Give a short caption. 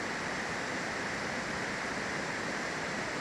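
Floodwater pouring over a low concrete weir: a steady, even rush of falling water.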